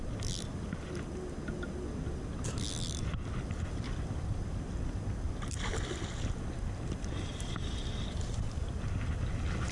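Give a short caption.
Wind rumbling on the microphone, with a few short sharp rustling noises from handling a rod and spinning reel while a bass is reeled in to the bank.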